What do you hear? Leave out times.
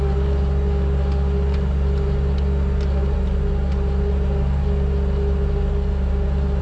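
Vehicle engine running at a constant speed: a deep, unchanging drone with a steady higher whine over it.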